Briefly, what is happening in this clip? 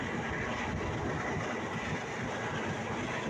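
Passenger train running at speed, heard from a coach: a steady rumble with wheels clattering over the rail joints.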